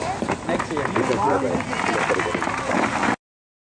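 Indistinct voices of several people talking and calling over one another, with a few short sharp knocks; the sound cuts out abruptly to dead silence near the end.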